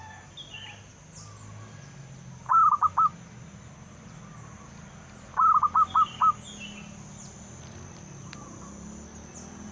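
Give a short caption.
Zebra dove (perkutut) calling.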